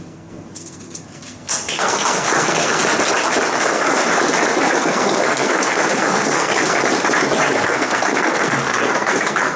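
A small crowd bursts into applause about one and a half seconds in and keeps clapping steadily.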